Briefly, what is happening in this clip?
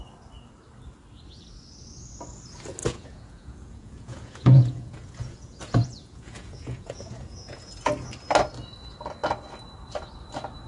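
Scattered clunks and knocks from a plastic jerry can being handled while diesel is poured into a skid-steer loader's fuel tank.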